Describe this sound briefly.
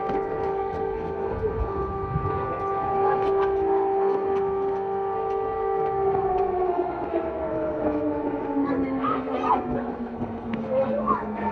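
Civil defence siren sounding a steady tone.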